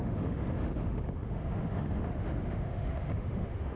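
A 450 dirt bike's engine running steadily under way, mixed with wind rush on the microphone.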